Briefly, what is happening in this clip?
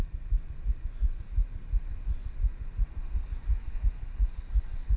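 Wind buffeting the microphone of a handlebar-mounted action camera on a moving bicycle.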